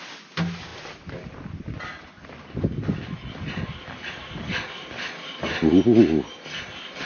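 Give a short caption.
Indistinct voices of people in the background.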